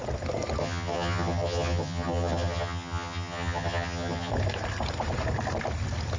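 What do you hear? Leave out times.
A flock of Muscovy ducks dabbling with their bills in wet feed on trays: a steady, irregular run of small wet clicks and slurping splashes.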